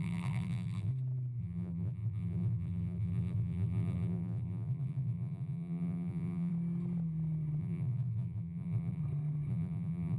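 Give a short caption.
Race car engine heard from inside the stripped, caged cabin, running loud and hard under load.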